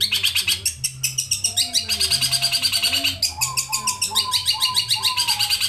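Long-tailed shrike (cendet) singing: a fast, unbroken chatter of short high notes, about eight to ten a second. A lower, wavering whistled note runs beneath it from about one and a half seconds in.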